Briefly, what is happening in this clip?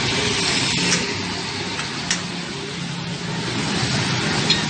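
Steady background noise of a roadside food stall, with motorbike traffic passing in the street.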